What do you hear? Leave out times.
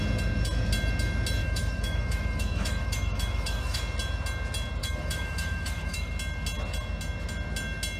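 Norfolk Southern freight train rolling through a level crossing with a low, steady rumble, while the crossing's warning bell rings in fast, even strokes.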